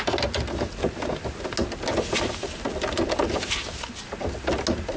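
Torque screwdriver tightening a breaker's terminal screw: faint scraping and rustling of the gloved hand on the tool, with several sharp clicks at irregular intervals, about one to one and a half seconds apart.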